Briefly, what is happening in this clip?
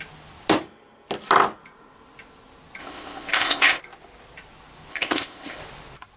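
Scattered, irregular clicks and sharp metallic clacks of small metal clamps and tools being handled and set into a hand-lever bench punch press, with a few louder knocks among the lighter ticks.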